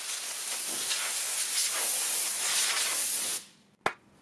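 Can of compressed air spraying through its straw nozzle into an opened MacBook Air's insides to blow out dust: one continuous hiss lasting about three and a half seconds that cuts off suddenly. A sharp click follows soon after.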